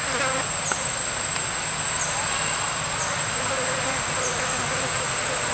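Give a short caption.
Insect chorus.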